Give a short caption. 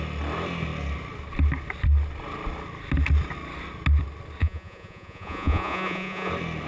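Honda three-wheeler's single-cylinder engine revving up and dropping back again and again, heard close up from the handlebars, with sharp knocks as the machine jolts over the rough grass.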